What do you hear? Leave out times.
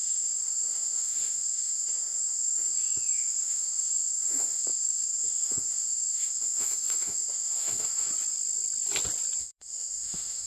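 Steady, high-pitched chorus of insects chirring without pause, with a few faint knocks and taps underneath.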